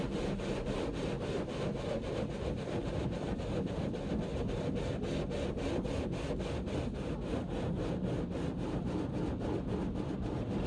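Rotating cloth brushes of a WashTec WS240 tunnel car wash scrubbing over the foam-covered car, heard from inside the cabin: a steady rubbing noise with a regular beat of about four strokes a second as the brush strips slap the glass and body.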